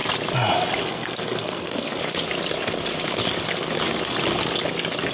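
Water leaking around the base of a tile shower pan's drain, pouring and dripping steadily with many small splashing drips. It is a sign that the pan's waterproofing is torn or missing.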